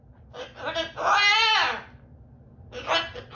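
Umbrella cockatoo calling: short voice-like calls, with one longer call about one and a half seconds in that rises and falls in pitch.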